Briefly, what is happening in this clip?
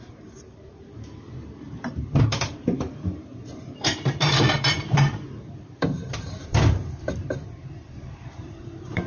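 Kitchen utensils knocking and scraping against a cooking pot in scattered clatters, with quiet stretches between.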